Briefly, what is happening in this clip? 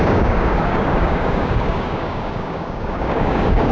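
Ocean surf: waves breaking and washing in.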